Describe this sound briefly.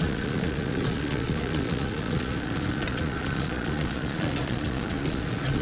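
A wood pellet grill running hot with its lid open: a steady rushing noise from its fan and fire, with a few faint clicks of metal tongs on the grate.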